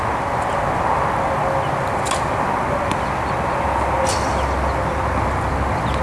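One sharp crack of a tennis ball impact about two seconds in, over steady outdoor background noise, with a fainter click a couple of seconds later.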